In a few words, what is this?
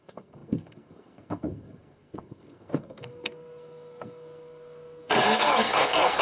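car engine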